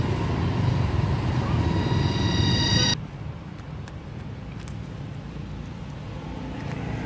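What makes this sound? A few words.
engine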